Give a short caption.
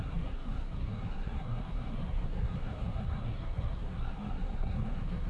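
Twin Niigata DMF13HS diesel engines of a KiHa 54 railcar idling steadily while the car stands still, heard inside the passenger cabin as an even low hum.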